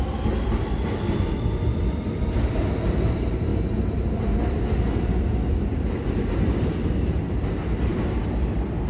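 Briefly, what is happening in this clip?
R160B subway train with Siemens propulsion pulling out of the station.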